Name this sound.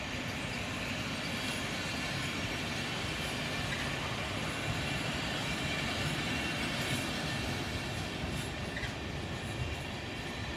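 passenger train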